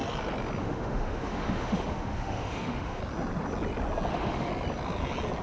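Underwater recording of dolphins: faint whistles gliding up and down over a steady low rumble of sea noise, with a lower, drawn-out call starting about three and a half seconds in.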